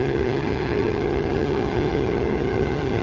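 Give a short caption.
A 2ES4K electric locomotive and a long passenger train passing close by, a steady rolling noise of wheels on rail throughout.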